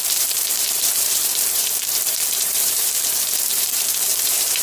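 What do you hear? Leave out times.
Heavy wet snow falling: a steady hiss with many fine ticks of flakes landing, like light rain.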